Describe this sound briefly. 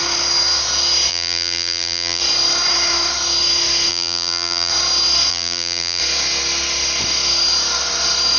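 Small radio-controlled model helicopter in flight: a steady, high-pitched whine of its motor and spinning rotor that wavers slightly in pitch as it moves about.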